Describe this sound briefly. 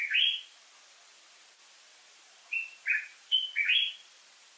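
Common bulbul singing two short, similar phrases of about six quick, clear notes each.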